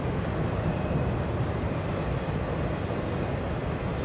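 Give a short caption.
Double-stack intermodal container train's well cars rolling past steadily, steel wheels rumbling on the rails.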